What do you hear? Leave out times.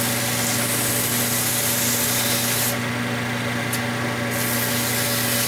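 Wood lathe motor running with a steady hum while sandpaper is held against the spinning wooden spoon, making a continuous rubbing hiss that eases off and returns a few times.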